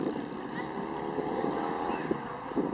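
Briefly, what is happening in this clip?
Wind rumbling on the microphone.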